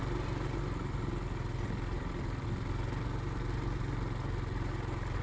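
Trail Master MB200 mini bike's small single-cylinder four-stroke engine running steadily under way, heard from a camera mounted on the bike, with the steady noise of riding over it.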